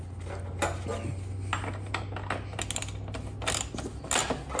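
Scattered metallic clicks and clinks of a hand wrench being fitted to and worked on a motorcycle's rear axle nut, coming at uneven intervals, over a steady low hum.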